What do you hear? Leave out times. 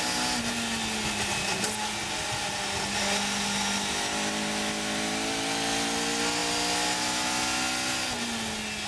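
Caterham Seven's Cosworth 2.4-litre four-cylinder race engine under hard acceleration, the revs climbing and dropping back at each gear change.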